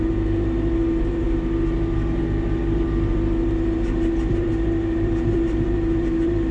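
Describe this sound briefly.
Tractor engine running steadily while driving, heard from inside the cab.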